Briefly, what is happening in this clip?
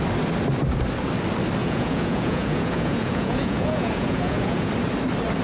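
Steady, loud rush of whitewater pouring over a seven-foot river falls and churning through the rapid right beside the kayak.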